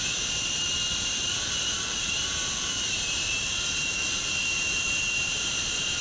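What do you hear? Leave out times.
Small U13A remote-control toy helicopter flying: a steady, high-pitched whine from its electric motor and rotors that wavers slightly in pitch as the throttle shifts.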